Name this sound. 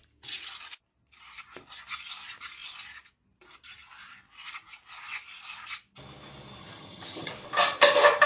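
whisk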